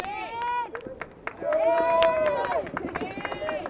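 Spectators shouting and cheering in long, high-pitched calls, the loudest held for about a second midway, with scattered claps.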